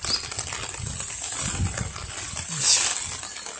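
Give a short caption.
Soft rustling and scattered dull thumps, with a few faint, short high chirps.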